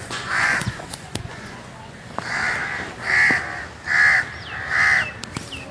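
A crow cawing: two caws, then a run of four harsh caws under a second apart, with a few sharp clicks and a brief high thin whistle from another bird near the end.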